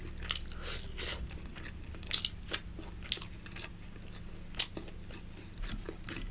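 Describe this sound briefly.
Close-miked eating by hand: wet chewing, lip smacks and small clicks as rice, fried fish and curry are mixed and eaten.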